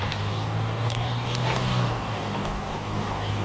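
Small twig fire burning in a metal rocket stove under a teapot, with a few sharp crackles, over a steady low hum.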